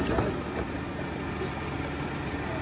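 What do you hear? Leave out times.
CNG-powered Mack LEU garbage truck with a McNeilus Pacific front-loader body running at idle.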